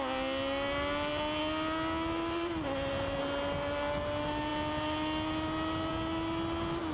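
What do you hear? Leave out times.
Motorcycle engine accelerating hard through the gears.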